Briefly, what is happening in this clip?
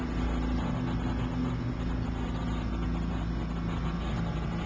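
Ferry's engine running steadily under way, a constant drone with a few steady low tones over a dense rumble, mixed with the rush of the churning wake.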